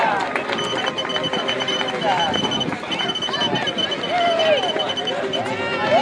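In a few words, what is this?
timing system beep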